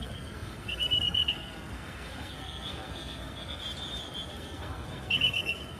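Steady low rumble of outdoor background noise with several short, high-pitched trilled chirps, the loudest a quick run of about four pulses near the end.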